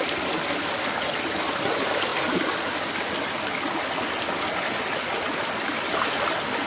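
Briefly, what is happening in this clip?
Shallow rocky stream running and babbling over stones and small cascades.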